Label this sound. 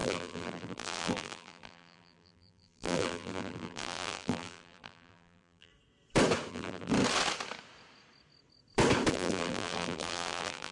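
firework cake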